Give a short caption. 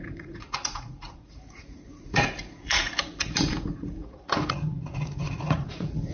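Hard plastic model-kit parts being handled and pressed together.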